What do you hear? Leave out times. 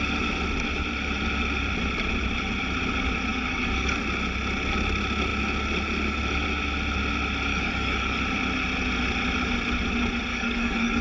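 BMW GS adventure motorcycle's twin-cylinder engine running steadily at riding speed on a gravel track, heard from a camera mounted low beside the rear wheel and exhaust, under a constant rush of wind and road noise.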